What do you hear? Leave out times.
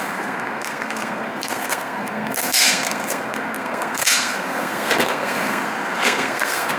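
Kitchen scissors snipping through a giant isopod's legs and shell: a string of sharp, brief clicks at irregular intervals.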